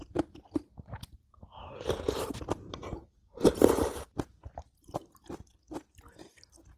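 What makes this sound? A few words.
chewing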